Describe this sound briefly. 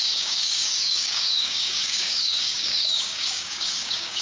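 Baya weavers chattering: a continuous stream of rapid, high chirps, with a short lower whistle now and then.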